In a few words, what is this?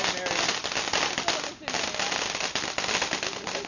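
fireworks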